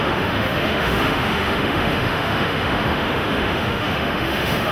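Steady rumbling background noise of a large hall, even throughout with no distinct events.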